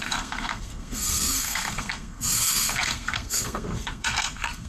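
Ratchet clicking in short runs, with a couple of longer hissing stretches, as the 2.0 L Ford Pinto engine's crankshaft is turned over by hand at the crank pulley bolt. The engine is being rotated to check that the new timing belt runs round without clashing.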